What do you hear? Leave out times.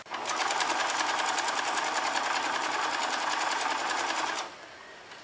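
Singer electric sewing machine stitching at speed.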